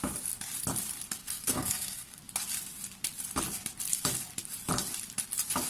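A milk chocolate bar being snapped into pieces by hand in plastic gloves, a string of short, sharp snaps and clicks as the pieces break and drop into a glass bowl, with a faint crinkle of the plastic gloves.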